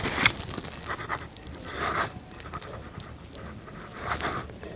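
A pen scratching faintly across paper in several short strokes while a cursive signature is written by hand, with a sharp tick right at the start.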